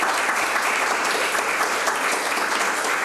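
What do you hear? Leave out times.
A small audience applauding, starting at once and holding steady.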